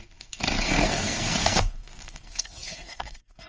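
Packing tape being torn off a cardboard shipping box, a harsh tearing noise lasting about a second, followed by quieter handling of the cardboard flaps.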